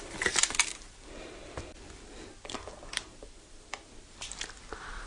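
Close-miked crunching and cracking of a frozen shaved-ice bar being bitten: scattered sharp crackles and clicks, growing denser and louder near the end.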